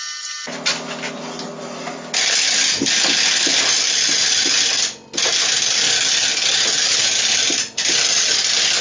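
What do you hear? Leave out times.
Rapid ratchet clicking from a hand ratchet wrench tightening bolts on a welded steel frame.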